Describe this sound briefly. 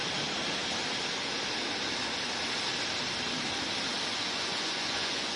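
Steady, even rushing noise of running factory machinery.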